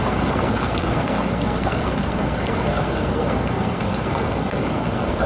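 Steady low rumble of distant construction equipment working on a river barge, with a few faint sharp clanks, the loudest two near the end.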